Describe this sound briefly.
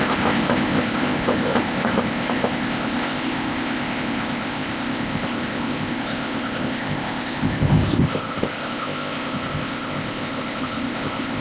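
Steady low mechanical hum over a rumbling background noise.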